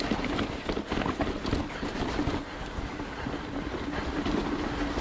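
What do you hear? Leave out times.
Mountain bike riding down a rough dirt trail: tyres rolling over dirt and rocks and the bike rattling and clattering without a break, with a steady buzz throughout.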